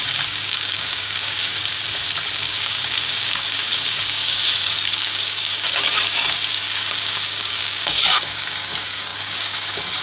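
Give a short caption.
Nishasta (wheat-starch) batter sizzling and bubbling in a hot pan.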